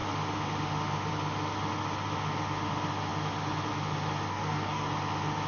stable, air condition
stafsäter recordings.
recorded july, 2008.